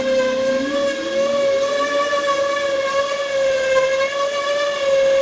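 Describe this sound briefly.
Electric orbital sander running with a steady high whine as it sands bare aluminum sheet, the pitch wavering slightly as the pad is pressed and moved.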